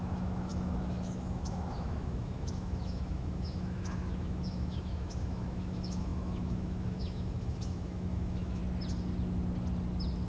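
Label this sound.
bird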